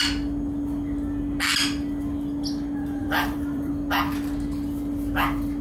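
Parrot squawking: two loud, harsh calls about a second and a half apart, then three shorter, fainter ones.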